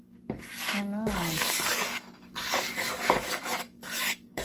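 A utensil stirring dry flour and spices in a mixing bowl, scraping and rubbing through the powder in several strokes with short pauses between them.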